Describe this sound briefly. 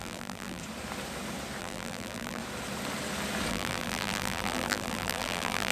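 Chevy Silverado 1500 pickup creeping along a dirt woods trail.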